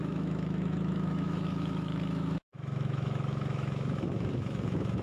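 Small longtail outboard engine of a ketinting river longboat running steadily at cruising speed, a constant hum, with water rushing along the hull. The sound cuts out for a moment near the middle, then resumes.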